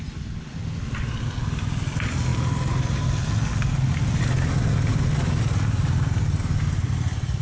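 Jiangdong diesel engine of a homemade tractor running steadily with a low throb, louder in the middle, with a few faint clicks in the first half.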